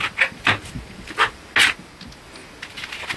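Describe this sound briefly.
Knife scraping and tapping on a cutting board, with raw bonito steaks being handled, as the dark blood clot is trimmed out of the slices. The sounds come as scattered short scrapes and clicks with pauses between them.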